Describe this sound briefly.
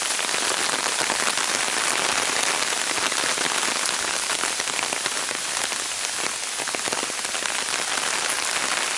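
Heavy downpour falling on a paved path and the foliage around it: a dense, steady hiss made up of countless small drop strikes.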